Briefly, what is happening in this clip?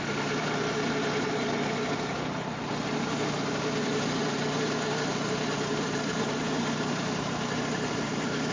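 Gas engine of a Woodland Mills HM126 bandsaw mill running steadily under load as the band blade cuts slowly through a large red oak log.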